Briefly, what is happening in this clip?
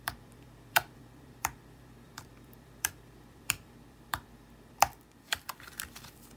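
Pink glitter slime being squeezed and poked with a finger, giving sharp clicking pops. After a few louder pops early on.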